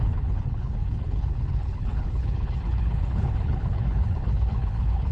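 Engines of several touring motorcycles running at low speed and idling as the group slows and comes to a stop together, a steady low sound with no pauses.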